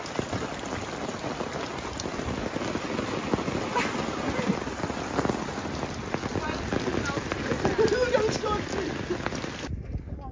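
Steady rain falling on flooded ground and standing water, with a few sharper drop hits in it.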